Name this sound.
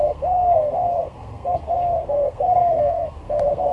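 dove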